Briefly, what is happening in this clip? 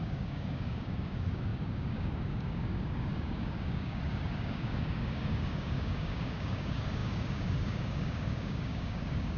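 Wind buffeting the microphone over the steady rush of breaking ocean surf.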